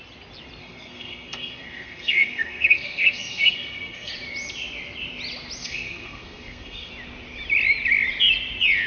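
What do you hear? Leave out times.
Recorded birdsong, with clusters of chirps and warbling calls and a faint steady hum underneath.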